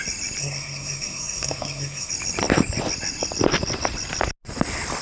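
Night insects, crickets among them, chirring in steady rapid pulses. A few sharp knocks cut through, the loudest about three and a half seconds in and a cluster near the end, and the sound drops out for a split second just before the end.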